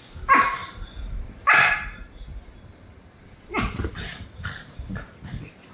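Puppies play-barking while wrestling: two sharp barks about half a second and one and a half seconds in, then a run of quieter short yips.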